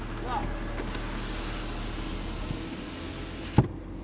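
Car engine idling, heard as a steady low hum inside the cabin, with one sharp knock shortly before the end.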